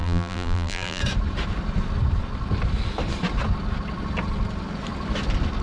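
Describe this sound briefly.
A boat's engine running steadily under wind buffeting the microphone.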